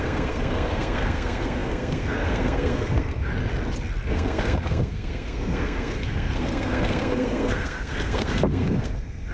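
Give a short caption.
Wind rushing over the microphone mixed with tyre and frame noise from a 2017 Giant Trance 2 full-suspension mountain bike riding a dirt trail, with frequent short knocks and rattles over bumps.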